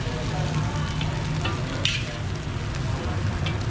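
Fried rice sizzling in a large steel wok while a metal spatula stirs and tosses it, the spatula scraping the wok with a few short, sharp strokes. A steady low rumble runs underneath.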